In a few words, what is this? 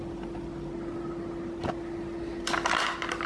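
crockery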